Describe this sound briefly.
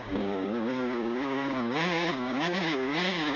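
Dirt bike engine revving up and down as it is ridden over rough dirt, heard from a helmet-mounted camera.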